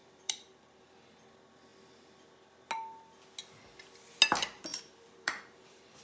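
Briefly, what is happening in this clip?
A metal spoon clinking and knocking against a ceramic plate and a serving bowl: a handful of separate short taps spread out, one ringing briefly.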